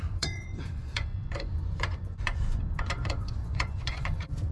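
Hand wrenches clicking and clinking against metal fittings while tightening a truck's disc brake chamber: irregular sharp ticks, two or three a second, one with a short metallic ring about half a second in, over a steady low rumble.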